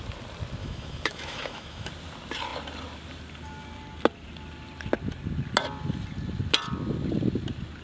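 Metal spatula scraping and clanking against a wok while stir-frying vegetables and egg, over a steady sizzle. There are several sharp metallic clinks, the loudest past the middle, and some of them ring briefly.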